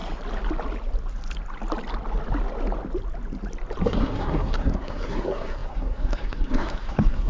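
Kayak being paddled through calm marsh water: the paddle blade dipping and pulling, with irregular splashes, drips and small clicks.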